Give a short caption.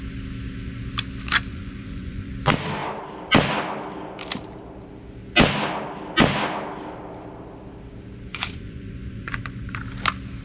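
Sig Sauer P320 Spectre Comp 9mm pistol fired in four quick pairs of shots.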